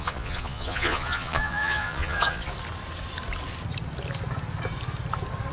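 Wet squelching and slapping of raw pig stomach as it is kneaded by hand in a liquid marinade, in irregular handfuls.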